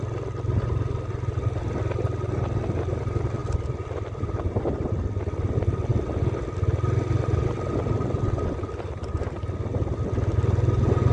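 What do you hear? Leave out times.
Motorcycle engine running steadily at low speed, a low hum with a thin steady whine above it.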